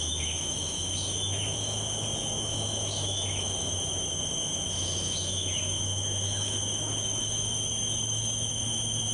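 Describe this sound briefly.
Mangrove forest insect chorus: several insects buzzing in steady high pitches at once.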